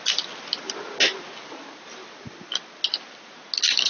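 Plastic Mega Bloks building bricks clicking as they are handled and pressed together: a few scattered light clicks, the loudest near the end.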